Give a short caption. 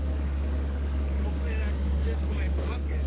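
Skid steer loader's engine running hard as the machine drives.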